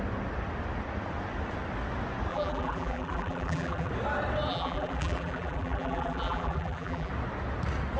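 Jokgu rally: several sharp thuds of the ball being kicked and bouncing on the turf, a second or more apart, with short shouts from the players between them. A steady low rumble runs underneath, and the loudest shout and kick come near the end.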